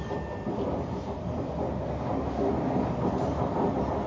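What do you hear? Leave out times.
Kawasaki C151 MRT train running on the track, heard from inside the car: a steady rumble of wheels and running gear.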